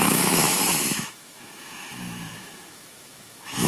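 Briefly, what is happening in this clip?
A young girl snoring loudly in her sleep.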